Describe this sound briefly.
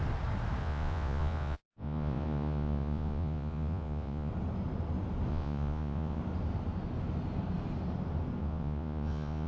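Steady vehicle and road noise.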